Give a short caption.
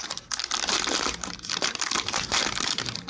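A cardboard trading-card hobby box being handled and opened, with scattered light clicks.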